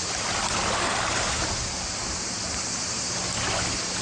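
Small waves lapping on a pebble shore, swelling about a second in, over a steady hiss.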